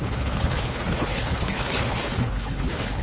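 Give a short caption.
Heavy rain pelting a car's roof and windshield, heard from inside the moving car over the low rumble of the car on the road.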